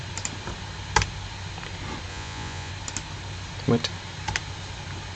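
A few faint, scattered computer mouse clicks over a steady low electrical hum, with a slightly fuller soft knock about three and a half seconds in.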